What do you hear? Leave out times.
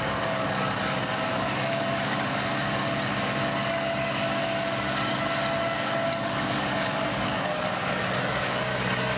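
Ford 7000 tractor's four-cylinder Ford diesel engine running steadily at low engine speed while the tractor is driven slowly, with only slight changes in engine pitch.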